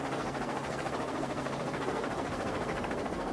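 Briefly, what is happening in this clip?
Camera helicopter's rotor and engine running steadily in flight, with a constant rushing and chopping. A low steady hum runs through the first two-thirds and fades, leaving a deeper rumble.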